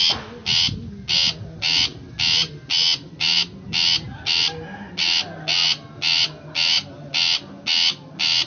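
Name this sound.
shrike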